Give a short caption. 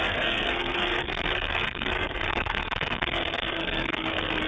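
Sportbike engine running hard on track under heavy rushing wind noise.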